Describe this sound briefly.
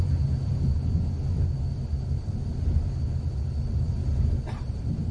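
Steady low road and engine rumble heard inside a moving vehicle's cabin.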